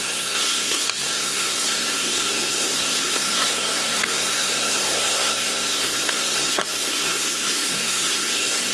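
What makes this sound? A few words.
wiping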